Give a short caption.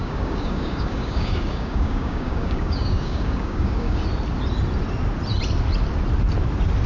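Outdoor waterside ambience: a steady low rumble with short, faint bird chirps now and then.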